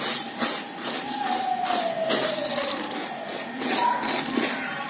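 Dry basmati rice grains rustling and scraping on a steel plate as fingers push and spread them, in irregular strokes.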